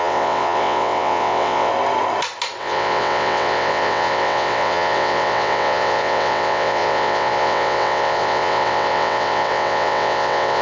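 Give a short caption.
Film projector running.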